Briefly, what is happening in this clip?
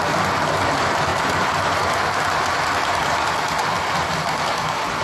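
Model railway diesel locomotive and coaches running past.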